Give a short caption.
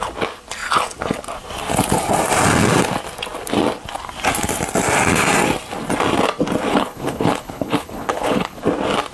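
Biting and chewing a soft, porous block of green ice: dense crackling crunches as it breaks and crumbles between the teeth.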